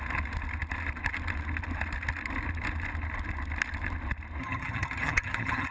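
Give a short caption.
Mountain bike descending a rough dirt and rock trail, heard from a GoPro on the handlebars: a constant low rumble of wind and riding noise with frequent small rattles and knocks from the bike over uneven ground.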